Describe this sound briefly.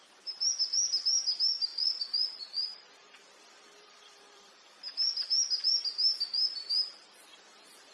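A songbird singing one phrase over and over.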